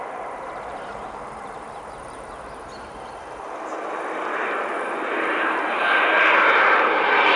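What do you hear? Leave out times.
Jet airliner's twin turbofan engines on landing approach, passing low overhead.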